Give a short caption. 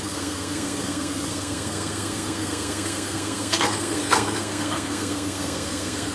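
A steady engine-like drone, like heavy machinery running, with scattered short clicks and knocks as the toy excavator works the soil and loads it into the toy dump truck.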